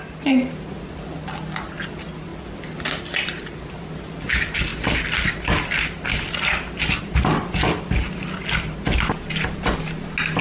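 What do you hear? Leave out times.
Kitchen utensils and dishes clattering during food prep.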